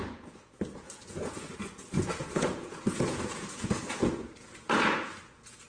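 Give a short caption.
Plastic shrink-wrap and a cardboard box being torn open and handled, crinkling and rustling in irregular bursts, with a few sharp knocks as rolls of edge banding are lifted out and set down on the workbench.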